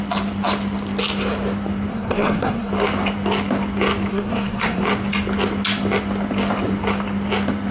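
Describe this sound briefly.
A person eating close to the microphone.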